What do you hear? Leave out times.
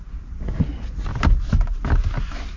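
Hands cleaning a car interior: a cloth wiping and rubbing on the seat and center console, with handling knocks and thumps.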